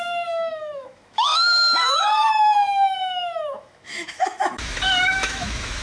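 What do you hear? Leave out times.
Chihuahua howling: three long wavering howls that slide down in pitch at their ends.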